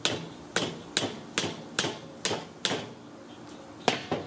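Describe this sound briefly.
A hammer knocking a hubcap onto the axle of a Weber kettle grill's wheel.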